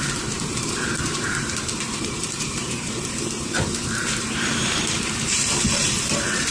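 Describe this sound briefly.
An uttapam sizzling faintly on a hot tawa, a steady hiss with small crackles.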